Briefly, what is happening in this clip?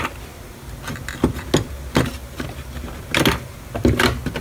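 Hard plastic case of a Fluke 8060A multimeter being handled and pried open by hand: a series of irregular sharp clicks and taps, a dozen or so.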